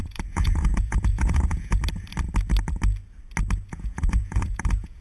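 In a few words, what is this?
wind noise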